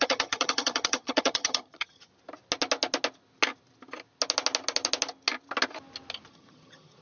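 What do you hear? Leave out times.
A machine rattling rapidly in three short bursts, each a fast even clatter over a low hum, with a few single knocks between.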